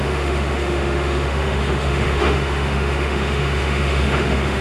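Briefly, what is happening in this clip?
Engine of a tour shuttle vehicle running steadily as it drives along a rough track, with road and wind noise, heard from inside the open-sided cabin.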